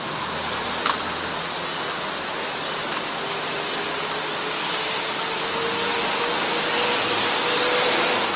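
Street traffic noise: a steady hum of passing cars, swelling as one vehicle comes close about seven and a half seconds in and then fading.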